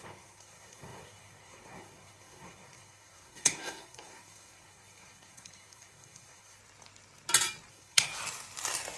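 Fried rice with shrimps and vegetables sizzling softly in a nonstick pot. A few sharp knocks and clatters sound against the pot, one about three and a half seconds in and the loudest near the end.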